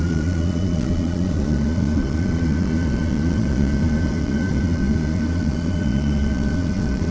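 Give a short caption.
Boeing 757-200's Rolls-Royce RB211-535E4B turbofan engines heard from inside the cabin, running with a steady deep rumble.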